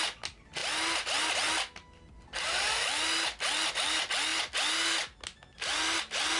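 Hitachi WH 8DH cordless impact driver, a 9.6 V tool running on a 12 V battery pack, spinning with no load. The trigger is pulled in quick repeated bursts, and the motor whines up to speed on each pull, with short gaps between. On the higher voltage the tool runs very strong.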